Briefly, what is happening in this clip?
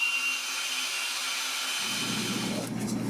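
Portable bandsaw cutting through a steel plate, a hiss with a thin whine.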